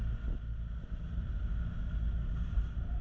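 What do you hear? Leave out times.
Engine of a motorized outrigger boat (bangka) running steadily under way, a constant drone with a deep rumble, with wind on the microphone.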